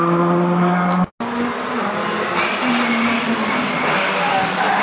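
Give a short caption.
Rally car engines at high revs.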